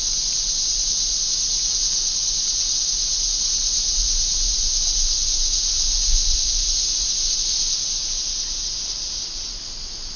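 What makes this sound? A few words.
insects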